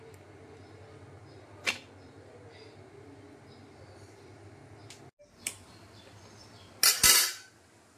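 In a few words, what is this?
frying food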